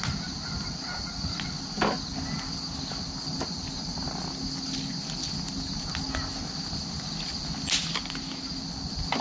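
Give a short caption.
Small fire of sticks and twigs crackling in a collapsible steel firepit: irregular sharp pops and snaps.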